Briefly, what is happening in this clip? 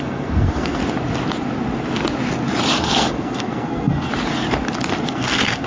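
Brown kraft-paper mailer being torn open and crumpled by hand, in several short rustling bursts.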